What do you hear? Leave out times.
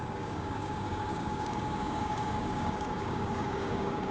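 Electric soybean and pea peeling machine running steadily: a constant motor-and-blower drone with two steady hum tones over a rushing noise.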